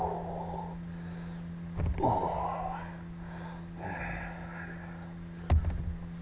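A man breathing hard through his mouth in four heavy, rasping breaths, his reaction to the burn of an extremely hot chili sauce that has left his tongue on fire. A single sharp knock about five and a half seconds in.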